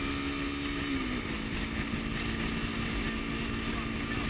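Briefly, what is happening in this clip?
Sport motorcycle engine pulling away from low speed.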